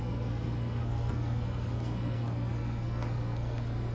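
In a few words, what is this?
hum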